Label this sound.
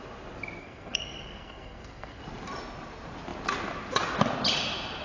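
badminton rally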